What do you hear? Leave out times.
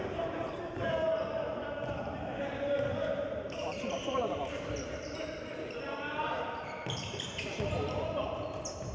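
Live basketball play on a hardwood gym floor: the ball bouncing again and again, with players' and onlookers' voices calling out, echoing in the hall.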